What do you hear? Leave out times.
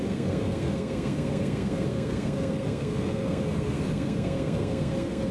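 Cabin noise inside an Embraer E190 airliner while taxiing: its GE CF34-10E turbofan engines running steadily at taxi power, a steady low rumble and hiss with one constant whine above it.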